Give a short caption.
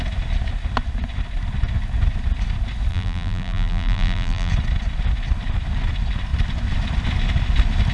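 Wind buffeting the deck-mounted microphone of a sailing catamaran, over the rush of water along its hulls as it sails through the waves.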